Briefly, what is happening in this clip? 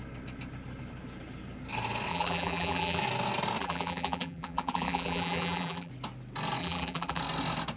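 Isuzu NPS truck's diesel engine pulling a Bushtracker off-road caravan slowly over rough dirt, with creaking and scraping from the caravan, whose low-hanging underside part is dragging in the dirt.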